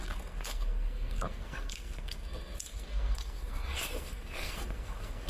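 A person biting and chewing a crisp fried stuffed pastry close to a clip-on microphone, with irregular sharp crunches of the crust between quieter chewing.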